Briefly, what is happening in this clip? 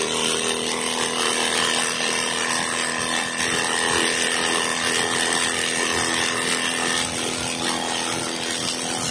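Experimental air-cooled aircraft engine running steadily at a constant speed.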